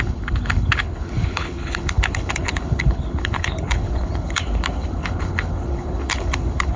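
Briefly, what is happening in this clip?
Small, sharp, irregular clicks from a Dong San Browning Baby airsoft pistol being handled, its lever and parts clicking under the fingers, a few clicks louder than the rest. Low wind rumble on the microphone underneath.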